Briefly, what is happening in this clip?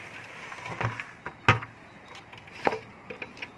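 Loose granular potting medium poured from a plastic bucket into a ceramic pot, a gritty rattling pour with small clicks.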